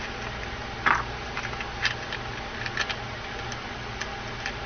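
A few light, scattered metal clicks and ticks as a Shimano Calcutta baitcasting reel's star drag is fitted by hand onto its handle shaft.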